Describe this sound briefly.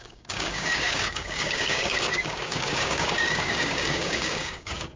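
Vintage LEGO 12-volt train motor in the 725 steam locomotive running on plastic track: a steady whirr with a thin high whine.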